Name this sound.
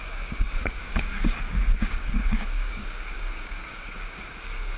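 waterfall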